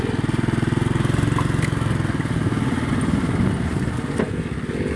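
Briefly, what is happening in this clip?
Small go-kart engine running as the kart drives over dry leaves, its pitch rising and falling with the throttle, together with a small dirt bike engine.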